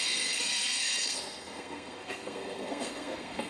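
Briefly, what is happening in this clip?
SNCF passenger coaches rolling past, a steady rumble of steel wheels on rail.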